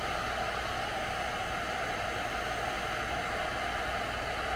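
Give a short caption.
Electric heat gun running steadily, a constant rush of blown hot air from its fan with a faint steady whine, heating a heat-shrink solder connector.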